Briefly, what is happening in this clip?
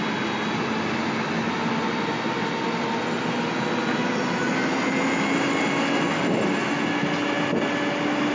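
Crane engine running steadily while hoisting a load.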